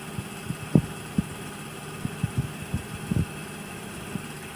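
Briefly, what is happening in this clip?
Net flaker running, its pair of tyred rollers giving a steady low hum, with irregular soft low thumps scattered through.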